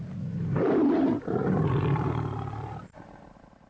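A large animal's roar: a loud surge about a second in, a second roar straight after a brief break, then trailing away into silence.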